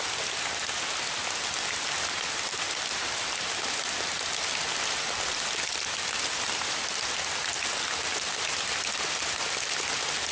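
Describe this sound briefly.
Steady rain falling on a surface: an even rushing sound with many sharp individual drop impacts ticking through it.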